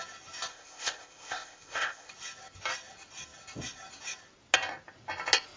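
Small plastic figure doll being handled and its soft plastic clip-on dress pulled off: light, irregular clicks and rubbing scrapes, with two sharper clicks near the end.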